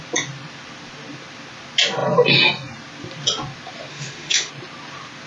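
Eating sounds: a few short sharp clicks and smacks from someone eating a plate of food with a fork, with a louder cluster about one and a half seconds in.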